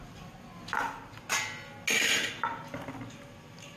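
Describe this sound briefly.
Metal utensil knocking against a stainless steel mixing bowl.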